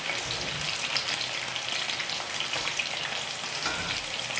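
Battered squid frying in hot sunflower oil in a frying pan: a steady sizzle with fine crackling.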